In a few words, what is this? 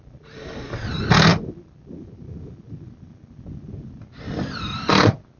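power drill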